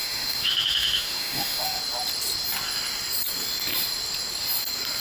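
Night insect chorus, mostly crickets: a steady high-pitched drone, with a short rapid chirping trill about half a second in.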